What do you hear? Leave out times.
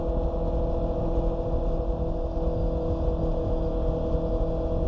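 Honda CB650R's inline-four engine running at a steady highway cruise, its note holding a nearly even pitch, with wind rumbling on the microphone.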